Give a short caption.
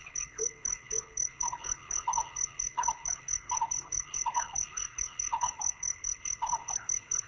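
Night chorus of frogs and crickets over flooded rice fields.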